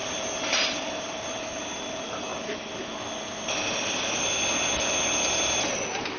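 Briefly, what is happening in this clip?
DIEX CGB20 automatic core drill grinding machine running with a steady, high whine.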